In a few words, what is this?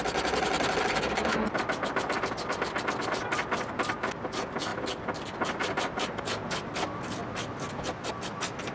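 screwdriver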